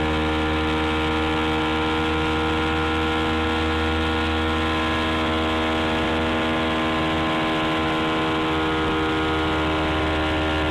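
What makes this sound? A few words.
outboard motor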